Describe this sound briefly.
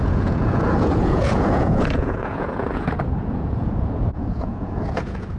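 Skateboard wheels rolling on rough asphalt, with several long scraping slides of the board along a waxed concrete curb (slappy nose slides and 50-50 grinds). Sharp clacks as the board hits the curb and lands back on the street.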